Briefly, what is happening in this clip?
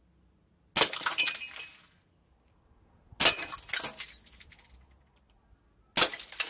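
Steel BBs from a Snow Wolf M24 spring airsoft sniper rifle hitting green glass beer bottles.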